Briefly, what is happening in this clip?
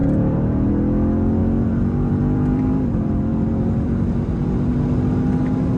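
Chevrolet Camaro SS's 6.2-litre V8 at full throttle, heard from inside the cabin with the windows down. Over steady wind and road noise.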